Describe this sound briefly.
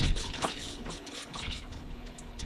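Komatsu 931.1 harvester heard from inside its cab.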